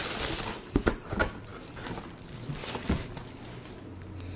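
Plastic packing wrap crinkling as a hand digs into a cardboard box, then a few separate knocks and bumps as a heavy book is lifted out.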